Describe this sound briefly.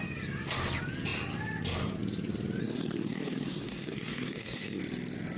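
An engine running steadily.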